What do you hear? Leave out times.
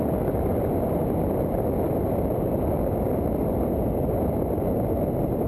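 Steady, loud rumble of wind and road noise on the microphone of a camera mounted on a moving vehicle travelling at road speed, with no distinct engine note standing out.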